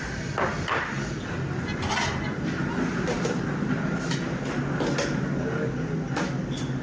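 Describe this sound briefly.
Metal spoon clinking and scraping against a stainless steel hotel pan while salad is dished out, with ceramic plates knocked down onto a table: about a dozen sharp clinks at irregular intervals over a low steady hum.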